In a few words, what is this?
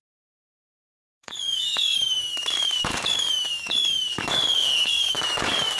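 alarm clock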